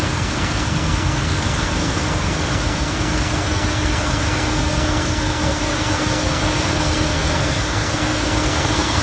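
Minivan engine idling steadily: a low rumble with a constant hum.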